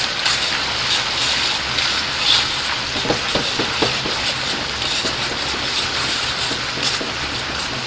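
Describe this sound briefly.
Pork slices coated in potato starch being oil-blanched in a wok of hot oil.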